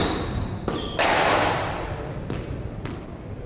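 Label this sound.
squash ball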